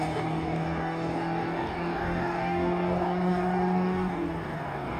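Two small cars, a Fiat Uno 1.4 turbo and a VW Polo 1.9 TDI, accelerating hard away in a drag race, their engine note slowly rising, then dropping to a lower pitch about four seconds in.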